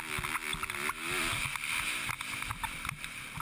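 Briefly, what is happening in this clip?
Dirt bike engine revving up and down as the motocross bike is ridden hard, heard from an on-bike camera with heavy wind buffeting on the microphone.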